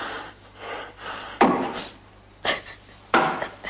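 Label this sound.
whip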